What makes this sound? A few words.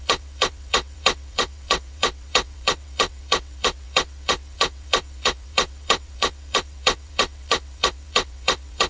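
metronome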